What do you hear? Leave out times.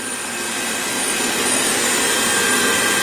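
MOVA Z500 robot vacuum cleaner running.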